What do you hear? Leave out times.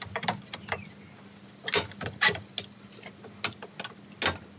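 Irregular metallic clicks, clinks and taps of rear drum brake parts (shoes, springs and clips) being worked on by hand and with a tool.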